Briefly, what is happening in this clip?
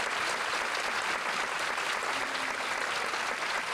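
Theatre audience applauding: steady clapping of many hands.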